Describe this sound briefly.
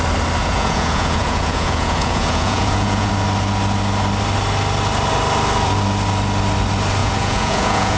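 Triumph Dolomite Sprint's 2.0-litre slant-four engine pulling hard on track, heard from inside the cabin. Its pitch steps down and back up several times as the revs change through the lap.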